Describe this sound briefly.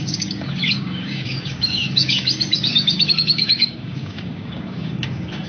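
A flock of aviary parrots chirping and chattering without pause.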